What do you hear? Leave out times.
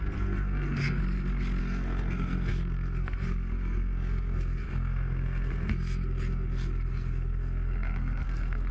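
1995 Polaris Indy 500 snowmobile's two-stroke twin engine running under way, its pitch dropping and rising as the throttle changes.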